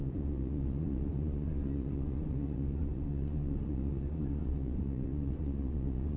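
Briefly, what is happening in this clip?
Steady low roar of an Airbus A320's jet engines and rushing air, heard inside the passenger cabin in flight.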